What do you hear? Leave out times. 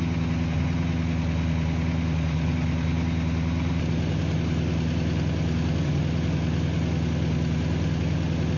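A 502 cubic-inch big-block Chevrolet V8 with a four-barrel carburettor idling steadily.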